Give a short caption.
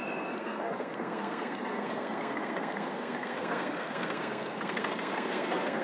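Busy street traffic: vehicle engines running steadily, with people's voices mixed in.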